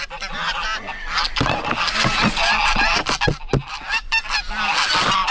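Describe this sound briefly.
Geese and other farmyard fowl honking and calling over one another without a break.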